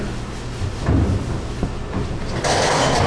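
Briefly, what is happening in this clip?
Kitchen prep clatter: knocks and scraping.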